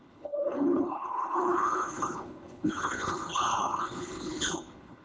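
Half-inch drill bit in a vertical milling machine cutting into an aluminum block, fed down in short pecks. The cutting sound starts about half a second in and comes in surges with brief breaks, then stops near the end.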